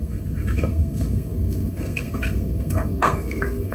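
Wooden spoon stirring a soy-sauce and chili-flake seasoning in a ceramic bowl: faint wet scraping with light taps of the spoon against the bowl, and one sharper tap about three seconds in.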